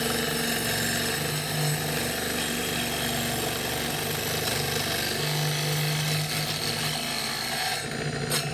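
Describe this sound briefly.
Homemade table saw driven by a 12 V 775 DC motor, its circular blade running steadily while it cuts through a plywood strip.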